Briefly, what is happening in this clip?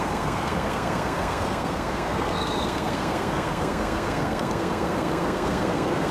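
Steady waterfront ambience: an even rush of wind and water, with a few faint, short high chirps.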